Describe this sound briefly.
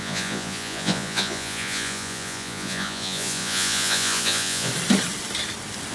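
Fish-fragrant eggplant in sauce sizzling in a wok over a high flame while a metal wok spatula stirs and tosses it, knocking and scraping against the wok now and then.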